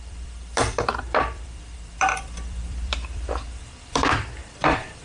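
A wooden instrument case and a steel precision level being handled on a metal surface plate: a series of knocks and clacks. There is a quick cluster about half a second in, a few lighter clicks, and two louder knocks near the end.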